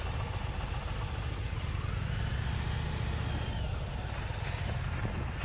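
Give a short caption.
Two V-twin touring motorcycles riding at road speed: a steady engine drone, with wind rushing over the microphone.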